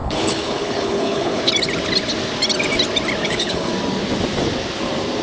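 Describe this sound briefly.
Electric power awning on a motorhome extending: its motor runs with a steady whine and a rattle of clicks from the unfolding arms.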